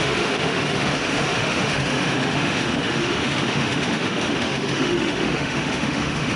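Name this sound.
model train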